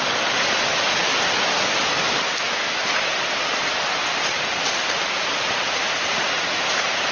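Steady rushing of a waterfall, water dropping about 38 metres, heard as an even noise.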